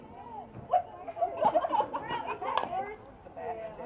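Softball bat hitting the ball with a sharp crack about a second in, followed by high-pitched shouting and cheering from players and spectators as the ball is put in play.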